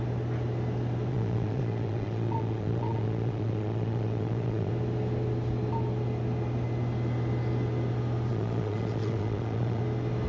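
Cutera Xeo laser system's cooling fans and pump running with a steady hum, the unit switched on and regulating its cooling temperature. A few faint short beeps from touchscreen presses, and a single click near the end.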